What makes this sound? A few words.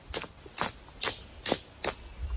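flint knapping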